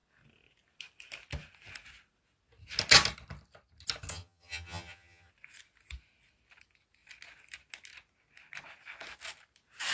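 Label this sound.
tape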